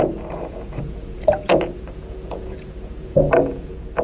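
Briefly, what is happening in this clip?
Water knocks and splashes in a bathtub, heard underwater through a GoPro's housing, as a fishing lure is worked through the water by hand.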